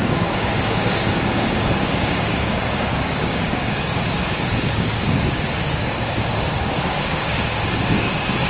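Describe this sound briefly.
Jet engines of a Boeing 747-400F freighter running steadily with a low hum and a faint high whine, slowly fading.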